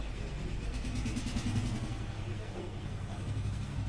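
A motor vehicle's engine running, growing louder through the middle and easing off near the end.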